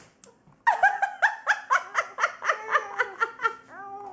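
Electric fly-swatter racket zapping a fly with a sharp crack, then someone laughing in a quick run of ha-ha's for about three seconds, and a second sharp crack of the racket at the very end.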